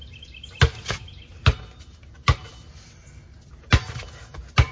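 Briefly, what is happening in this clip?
Basketball being dribbled in a hesitation-dribble drill.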